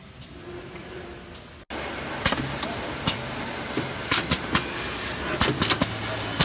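Doypack pouch packing machine running: a steady mechanical hum with sharp, irregular clicks and clacks from its pneumatic and mechanical parts. It becomes much louder and busier after an abrupt cut about one and a half seconds in.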